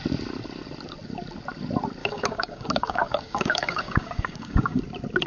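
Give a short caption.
Camera audio underwater.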